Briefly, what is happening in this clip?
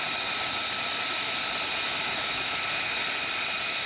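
Jet engine running steadily: a continuous rush with a constant high whine held at one pitch.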